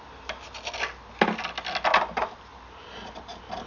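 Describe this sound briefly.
A hand tool scraping the metal surface of the Saab 9-3's mid shaft to clean off buildup.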